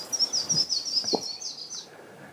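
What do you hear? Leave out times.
A small bird singing faintly in the background.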